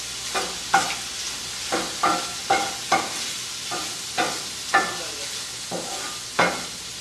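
Wooden spatula stirring and scraping shrimp around a nonstick frying pan, about two strokes a second, over a steady sizzle of the shrimp in butter in the still-hot pan, its gas burner just turned off.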